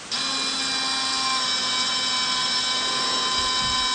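TCS micro pump (3-volt, run from the Raspberry Pi's header) starting about a third of a second in and then running with a steady whine as it circulates coolant around the water-cooling loop. It runs a bit on the loud side because there is still some air in the system, which should bleed out.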